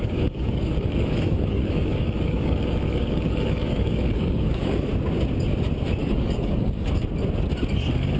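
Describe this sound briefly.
Rally car's engine running hard over a dirt course, its note rising and falling as the car speeds up and slows.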